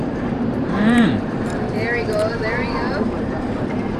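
A man's appreciative 'mmm' while tasting food, about a second in, over steady crowd chatter, with higher-pitched voices in the background around the middle.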